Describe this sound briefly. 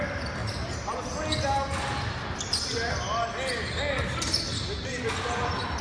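Echoing gym sound of a basketball game: players and spectators calling out, and a basketball bouncing on the hardwood floor.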